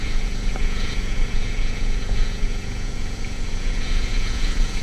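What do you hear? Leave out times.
Motorcycle running at a steady cruising pace, its engine note fairly even, under a heavy low rumble of wind on the camera's microphone. A few short sharp clicks are scattered through it.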